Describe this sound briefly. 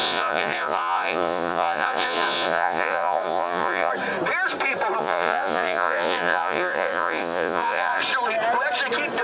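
Speech: a man preaching through a handheld microphone and horn loudspeaker, with other voices from the crowd around him.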